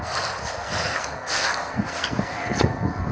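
Footsteps through dry grass and matted reeds, with the stalks rustling and crackling underfoot in an irregular run of steps.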